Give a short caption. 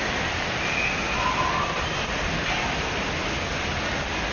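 Steady rushing water and echoing hall noise of an indoor water park, from the lazy river and the water running down the slides.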